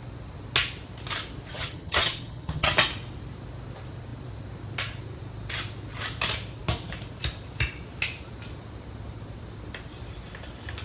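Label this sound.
insects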